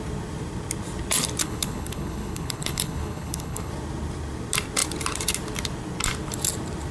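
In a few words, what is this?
lock pick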